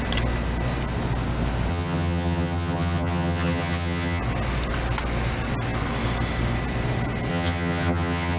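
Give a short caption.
Steady low machine hum of a rooftop walk-in freezer condensing unit running.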